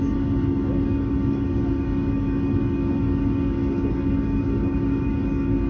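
Airbus A320 jet engines heard from inside the cabin while the airliner climbs after takeoff: a steady, loud drone made of a low rumble, a strong low hum and several fainter higher steady tones.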